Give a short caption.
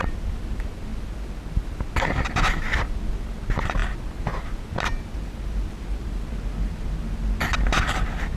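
Scattered sharp clicks and short rustling scrapes from a handheld camera being handled while carried through an empty room, ringing a little in the bare space.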